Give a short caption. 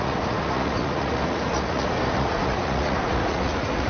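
Cabin noise inside a bus cruising at highway speed: a steady engine drone under road and tyre noise, with scattered clicks and rattles from the cabin.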